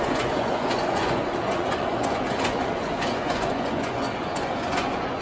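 MTH O-scale R62A subway model train set running: a steady running noise with a faint tone and frequent sharp clicks.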